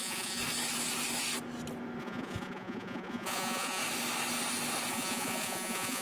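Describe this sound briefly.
Gaahleri GHAD-39 airbrush spraying paint at low pressure.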